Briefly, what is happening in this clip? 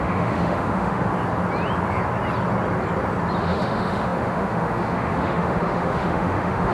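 AgustaWestland AW139 twin-turbine helicopter heard far off as it flies away, a steady distant drone of rotor and turbines. Small birds chirp briefly, on and off, over it.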